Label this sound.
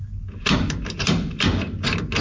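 headlight switch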